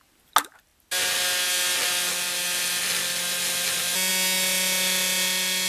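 Ultrasonic cleaner running with turbocharger wheels and shaft in its bath: after a click, a loud steady electric buzz with a hiss from the cavitating liquid starts about half a second in. Its tone shifts slightly partway through, and it cuts off suddenly near the end.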